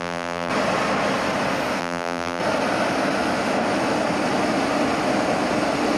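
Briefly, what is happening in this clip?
Simjet 1200 model gas turbine (18 lb thrust) running on a test stand: a steady jet roar with a faint high whine that glides up and down in pitch.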